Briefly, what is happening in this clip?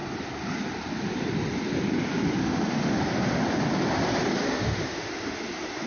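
Pacific Ocean surf breaking and washing up the beach, a continuous rushing noise that swells louder and eases off as each set of waves comes in.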